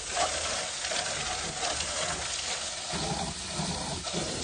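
Jet of water from a hose hissing and splashing steadily against a car's muddy front wheel and tyre and into the puddle beneath, washing off mud.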